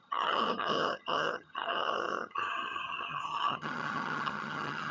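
Wood lathe turning a spinning wooden spindle while a hand-held turning tool cuts it in repeated passes, each cut lasting about half a second to a second with short breaks between. About four seconds in the cutting stops, leaving a steadier, quieter sound.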